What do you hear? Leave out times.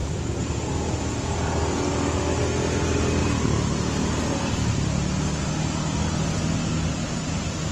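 A motor engine humming steadily under a background hiss, its pitch drifting slowly up and down.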